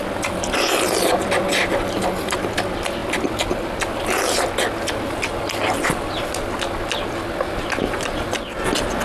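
Close-up eating of oily mutton fat curry and rice by hand: wet chewing with many sharp lip-smacking clicks, and a few louder mouthfuls about half a second in, about halfway through, and near the end.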